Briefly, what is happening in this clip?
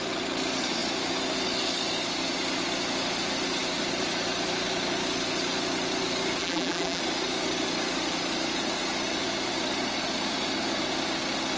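Single-cylinder Honda GX390 engine of a portable band sawmill running steadily.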